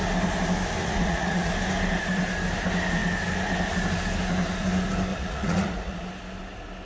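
E257-series limited express train running through the station at speed: a steady rumble of wheels on rail with a whining tone. A knock comes about five and a half seconds in as the last car goes by, then the sound fades away.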